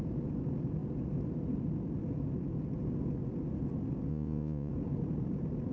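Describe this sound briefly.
Steady low rumble of jet engines and airflow heard inside the passenger cabin of an Airbus A320-family airliner climbing after takeoff.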